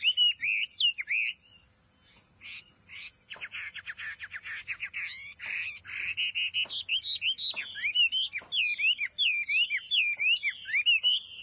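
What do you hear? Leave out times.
Chinese hwamei singing long, varied phrases of rapid rising and falling notes.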